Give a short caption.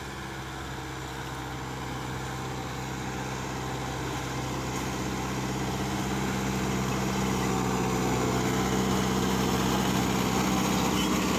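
Kubota MU5501 tractor's four-cylinder diesel engine working steadily under load, driving a Lemken rotavator that tills the soil.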